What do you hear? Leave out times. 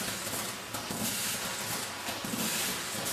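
Automatic strawberry-punnet packing machinery (GEF-700, NED-120 and EXA-500 units) running: a steady mechanical hiss and hum with frequent irregular clacks.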